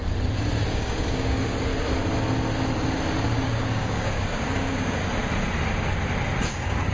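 M917 8x6 military dump truck's Detroit Diesel V8 two-stroke diesel running as the truck drives slowly up, a steady low drone. Two short hisses of air, from its air brakes, come near the end.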